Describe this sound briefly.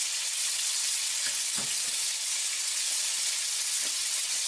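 Beef frying in butter in a pan: a steady sizzle.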